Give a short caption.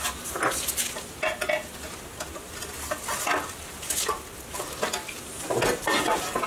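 Hand tools and small steel parts of a pressed-steel Tonka toy truck clinking and scraping against each other during disassembly. The clicks come at irregular intervals.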